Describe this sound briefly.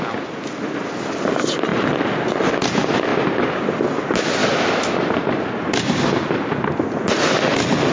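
Compound fireworks cake firing nonstop.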